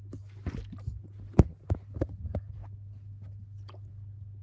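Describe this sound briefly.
A clear plastic water bottle being handled and flipped onto a sofa: scattered light knocks and crinkles with a few sharp clicks.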